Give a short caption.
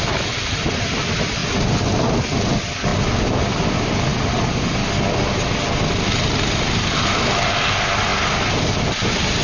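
Helicopter landing: its rotor and turbine engines run loud and steady as it descends and settles onto the pad.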